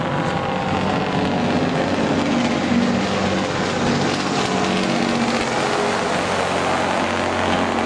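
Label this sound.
diesel train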